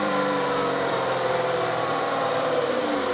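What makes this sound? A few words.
car engine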